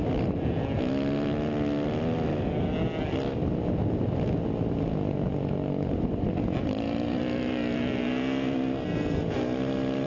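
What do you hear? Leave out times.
Honda CRF450 dirt bike's single-cylinder four-stroke engine running hard, its pitch climbing and falling as the rider accelerates and shifts, heard close with wind on a helmet microphone.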